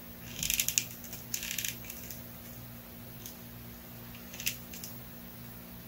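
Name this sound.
action figure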